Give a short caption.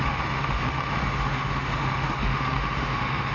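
Open-cockpit biplane in flight: the steady drone of its engine and propeller mixed with rushing wind, unchanging throughout.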